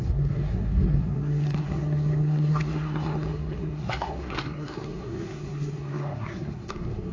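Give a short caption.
Kayak paddle strokes: water dripping and splashing off the paddle blades in short scattered splashes.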